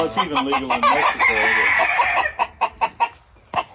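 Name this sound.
chicken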